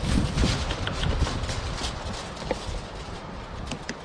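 Wind buffeting the microphone, with scattered small clicks and rustling from hands working butter into the mud crab.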